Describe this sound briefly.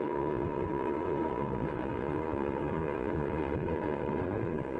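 Distant Southern Pacific diesel locomotives working a long freight train up the grade: a steady drone that holds level throughout.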